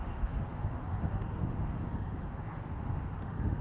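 Outdoor street ambience: a steady low rumble of road traffic.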